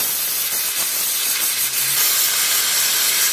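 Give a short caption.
Workshop sounds over several cuts.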